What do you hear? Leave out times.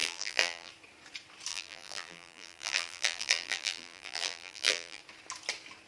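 Crisp papads (poppadoms) snapping and crunching as they are broken by hand and eaten: a series of irregular sharp crackles.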